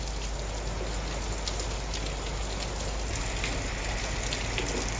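Heavy rain falling steadily, heard faintly as an even hiss with scattered light ticks of drops.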